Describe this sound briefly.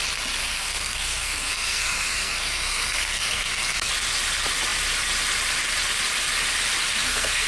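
Slices of meat sizzling in a cast-iron skillet over a camping gas burner, a steady frying hiss.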